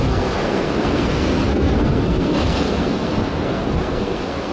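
Ocean surf breaking and washing over jetty rocks, with wind buffeting the microphone; the surge swells to its loudest about two seconds in.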